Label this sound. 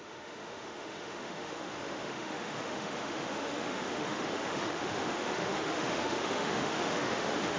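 river rapids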